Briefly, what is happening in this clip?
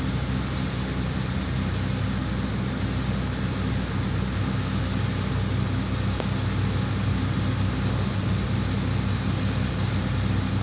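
Engines of heavy farm vehicles running steadily with a low hum during the unloading of a tractor-drawn sugarcane wagon into a cane truck's trailer.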